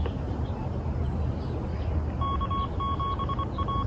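Repeater reply through a Radioddity GS-5B handheld radio's speaker: a string of long and short beeps at one steady pitch, starting about two seconds in. This shows the radio has keyed up the repeater.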